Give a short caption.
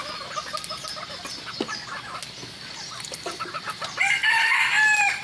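Chickens clucking, with a rooster crowing a few times.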